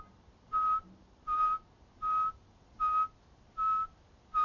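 A person whistling seven short notes on the same pitch, evenly spaced about three-quarters of a second apart.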